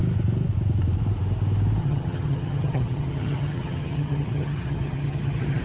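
Diesel engine of a large intercity bus running under load as it climbs a rough, unpaved slope: a steady low drone, loudest in the first two seconds, then a little quieter.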